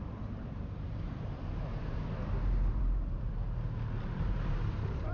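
Road traffic on a town street: a steady wash of vehicle noise, with a low rumble that grows loudest a little past the middle, as a vehicle passes close.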